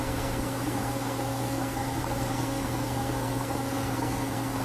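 Spinolution Firefly electric spinning wheel running at a set speed: a steady, even motor hum as the flyer and bobbin spin and wool is drafted onto them. Part of the hum reaches the microphone as vibration through the shared tabletop.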